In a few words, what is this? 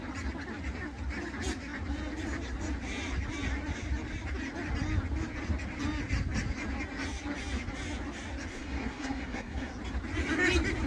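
duck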